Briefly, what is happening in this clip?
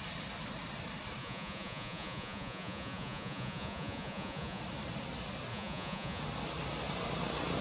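Insects outdoors keeping up a loud, steady, high-pitched drone.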